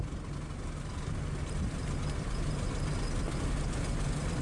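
Car engine and road noise heard from inside a slowly moving car: a steady low rumble that grows a little louder toward the end.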